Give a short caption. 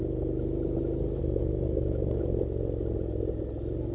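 Honda NC700's parallel-twin engine running at low, fairly steady revs while the motorcycle rides over a rough gravel dirt track, with clatter from stones and the bike's body, growing gradually louder as the ride goes on.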